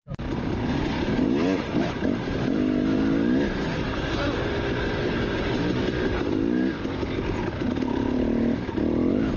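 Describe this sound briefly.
Dirt bike engine running under constantly changing throttle, its pitch rising and falling as the rider accelerates and backs off on the trail.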